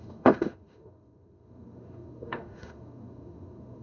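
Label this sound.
kitchen clunk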